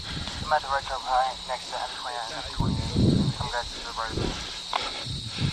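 A steady high cricket trill runs under faint, indistinct voices, with a few low thumps about halfway through.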